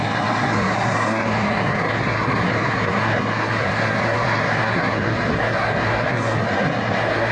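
Diesel farm tractor engine running steadily at an even speed under load, hauling a trolley through wet, muddy ground.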